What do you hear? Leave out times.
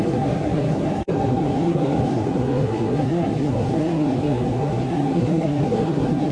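Steady cabin roar of a Boeing 777-300ER in its climb, heard from inside the cabin: its GE90 engines and rushing air.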